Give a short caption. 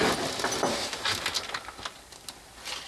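Kindling sticks clattering and knocking as they are laid into a small steel wood stove.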